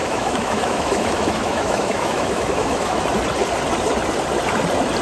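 Shallow mountain creek flowing steadily over a bed of pebbles and rocks.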